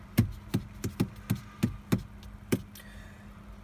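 Regular clicking from a Ford's dashboard, about three clicks a second, with the ignition on and the engine off during an oil-life reset; the clicking stops just before three seconds in. A faint steady hum runs underneath.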